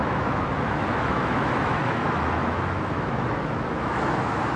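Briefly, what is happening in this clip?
Steady background ambience of street traffic, an even wash of noise with no single sound standing out.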